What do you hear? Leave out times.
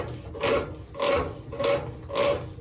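Brass fittings of a steam boiler's sight-glass water gauge being worked loose by hand to take out a cracked gauge glass.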